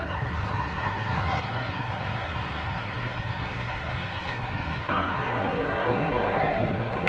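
A horn sounding a steady chord of several tones, starting sharply about five seconds in and held to the end, over a steady low rumble.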